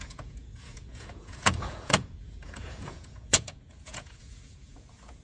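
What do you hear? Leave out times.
Plastic dashboard trim on a Range Rover Sport being pried loose with a plastic trim tool: scattered light clicks and taps of plastic against plastic.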